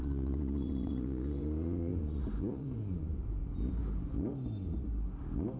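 Kawasaki Z900 inline-four on an aftermarket Racefit exhaust. It pulls in gear with the revs climbing steadily for about two seconds, then three quick throttle blips, each note shooting up and dropping straight back, before it settles into a steady run again near the end.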